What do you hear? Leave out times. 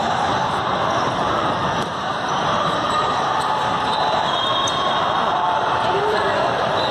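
Gym-hall din during a youth basketball game: many voices chattering and calling over basketballs bouncing, with short high squeaks now and then.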